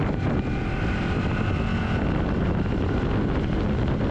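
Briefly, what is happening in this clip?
1982 Yamaha XS400 Maxim's parallel-twin engine running while the bike is under way, with wind rushing over the microphone. The engine's pitch rises and falls a few times as the revs change.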